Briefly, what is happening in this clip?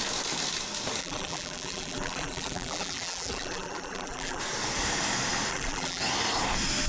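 Shark Navigator vacuum sucking air through its crevice tool and wand: a steady airy hiss with scattered short clicks and rattles as bits are pulled up the hose.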